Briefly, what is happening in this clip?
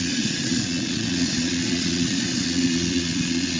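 Steady drone of a large crankshaft lathe spinning a giant diesel engine crankshaft, a low hum under an even hiss.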